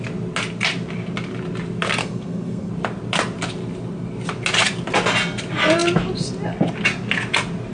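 A deck of divination cards being shuffled by hand: a run of irregular soft clicks and slaps as the cards are riffled and knocked together.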